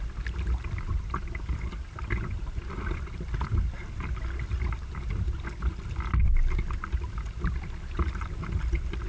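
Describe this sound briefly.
Kayak paddling: the paddle blades dipping and splashing in the water.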